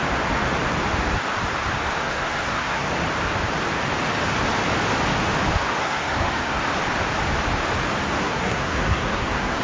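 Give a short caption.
Steady rushing noise of sea surf on the shore, with irregular low rumbling underneath.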